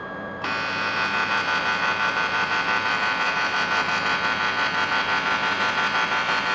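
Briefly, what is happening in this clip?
AC TIG (argon-arc) welding arc buzzing steadily as aluminium filler is built up into corrosion pits on the deck face of an aluminium cylinder head.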